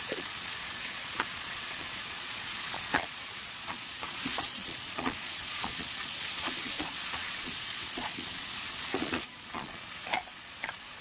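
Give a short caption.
Sliced asparagus, button mushrooms and onion sizzling steadily in hot oil in a wok.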